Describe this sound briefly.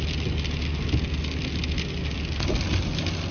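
Inside a pickup truck's cab on a wet highway: a steady low drone of engine and tyres, with the hiss of rain and tyre spray.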